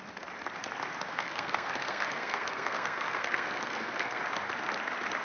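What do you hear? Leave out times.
Audience applauding.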